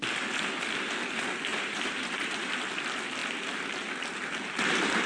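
Audience applauding in a large hall, starting suddenly about a third of half a second in and growing louder near the end.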